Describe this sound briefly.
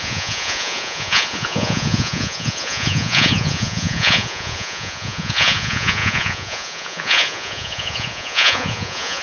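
African elephants pushing through dense bush.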